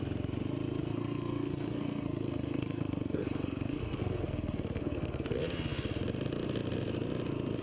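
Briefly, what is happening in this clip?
Dirt bike engine running steadily at low speed, its pitch rising and falling a little with the throttle as the bike picks its way down a rocky trail.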